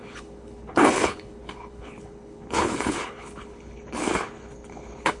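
A person slurping ramen noodles off chopsticks: three loud, noisy slurps about a second and a half apart, each lasting about half a second, followed by a short sharp click near the end.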